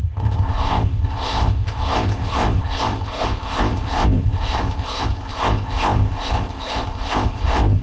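Small-block Chevy V8 being turned over by its starter without firing, cranking slowly in an even rhythm of about three compression strokes a second: the jump pack is too weak to spin the engine fast enough to start.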